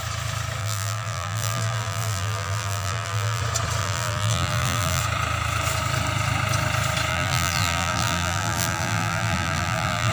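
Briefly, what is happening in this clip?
New Holland 4710 tractor's three-cylinder diesel engine running steadily under load while driving a small round baler picking up straw.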